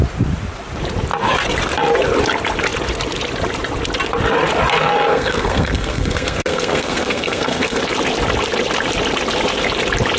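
Thick chicken curry gravy simmering in a large pot, bubbling and popping steadily, with a long metal ladle stirring and sloshing through it, loudest twice in the first half.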